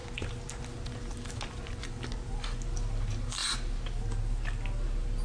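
A Japanese Chin puppy playing at a person's hand on a tile floor: scattered small clicks and scuffles, with one louder short burst of noise about three and a half seconds in.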